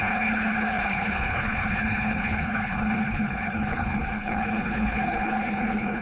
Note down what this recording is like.
The UBahn tracks here are elevated above the road. These are the vibrations in one of the massive metal supports recorded with a contact mic. Between trains not much is audible in the structure - just very minimal traffic - so I've edited to shorten the gaps. The sound is somewhat different depending on train direction. In this recording it is eastbound followed by westbound, repeated twice.